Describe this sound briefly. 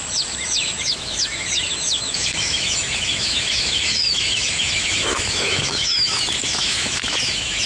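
Chickens.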